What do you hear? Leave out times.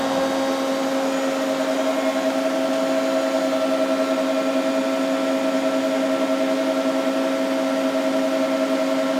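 Hyundai SKT-V5R CNC vertical turret lathe running powered up: a steady mechanical hum from its motors and pumps.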